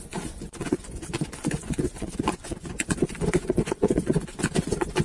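A fork mashing soft boiled pumpkin in a plastic colander: irregular quick taps and clicks, several a second, with one sharper tap about two and a half seconds in.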